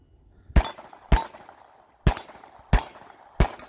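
A .22 rimfire pistol fires five shots, unevenly spaced over about three seconds. Each shot is followed by the ring of a steel target plate being hit.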